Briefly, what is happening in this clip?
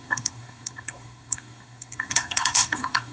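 Small screwdriver driving a screw back into the plastic shell of a Logitech M305 wireless mouse: scattered light clicks and ticks of the tool and the handled plastic, in loose clusters.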